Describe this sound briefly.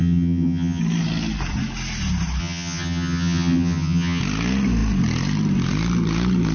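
Ford Ranger pickup's engine revving up and falling back again and again as the truck churns through mud and slush.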